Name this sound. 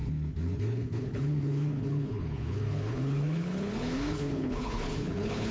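car engine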